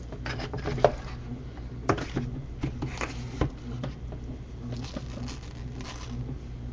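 Scattered light clicks and taps of small craft items, beads and a tray, being handled on a work table, about eight in all, over a steady low hum.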